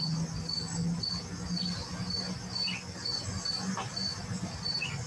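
A cricket chirping steadily and faintly, about two short high chirps a second, over a low hum, picked up through an open microphone on a video call.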